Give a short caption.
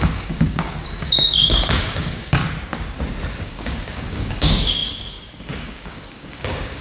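Indoor football on a wooden sports-hall floor: a ball being kicked and bouncing, with footsteps and a few short high squeaks of sneakers on the floor, echoing in the hall.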